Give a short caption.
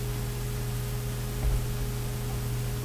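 Steady electrical hum and hiss, with a few faint small clicks and taps scattered through it from fiddly handling of tiny screws and a small screwdriver on a scale-model door part.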